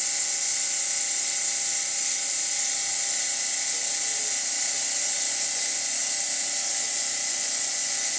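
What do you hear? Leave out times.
Park Fusion bridge saw's Terminator Xtreme"S" diamond blade cutting a miter through stone under water spray: a steady high whine over the hiss of water.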